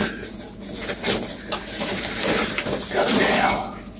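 Thin plastic bag crinkling and rustling as an oscilloscope is pulled out of it, in a few short crackles and one longer, louder rustle about three seconds in.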